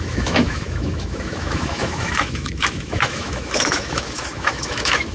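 Irregular short splashes and knocks, about six of them, as a gill net is worked over the side of a small boat. They sit over a steady low rumble.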